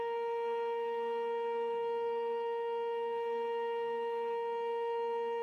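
A Sentry 10V2T outdoor warning siren sounding its steady Alert signal: one loud, unbroken tone that holds its pitch.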